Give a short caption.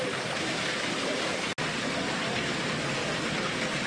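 Fountain water falling and splashing steadily into its basin, with faint voices of people in the background.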